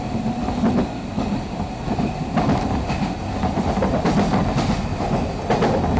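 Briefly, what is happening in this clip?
Fukui Railway Fukubu Line train running at speed, heard from inside the car.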